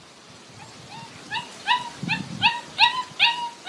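German Shepherd puppies yipping and whimpering: a quick run of short, high calls, about three or four a second, starting about a second in.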